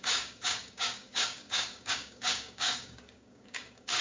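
Ryobi cordless drill turning a thread tap into a damaged bolt hole in a cast valve cover: a rhythmic rasping scrape of the tap cutting metal, about three times a second, that fades out near the end and gives way to a steady louder rasp.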